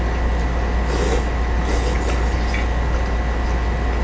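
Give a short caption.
A steady low hum runs underneath, with a faint high whine, while a few faint clicks and soft scrapes come from chopsticks in a metal bowl of noodles.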